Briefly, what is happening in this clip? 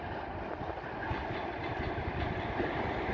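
A ChS7 electric locomotive and its passenger cars rolling into the station, the wheels clattering over rail joints and switches.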